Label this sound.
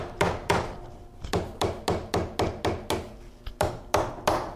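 rubber mallet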